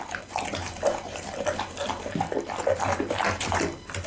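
Pit bull eating raw meat close to a microphone: irregular wet chewing and mouth smacks, the loudest a little past three seconds in.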